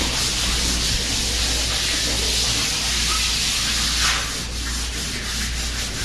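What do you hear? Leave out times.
Walls being sanded by hand with sandpaper by two people working at once: a continuous scratchy rubbing made of many overlapping strokes.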